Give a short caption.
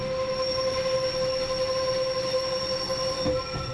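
Rhaetian Railway metre-gauge train running downhill on tight curves, its wheels squealing in a steady high tone over the rumble of the running train.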